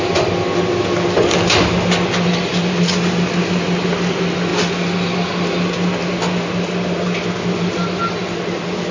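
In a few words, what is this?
heat press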